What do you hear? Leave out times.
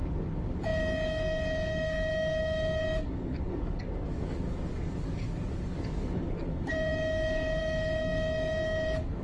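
Passenger train running with a steady rumble, its horn sounding long single-pitch blasts: one ends just as the sound begins.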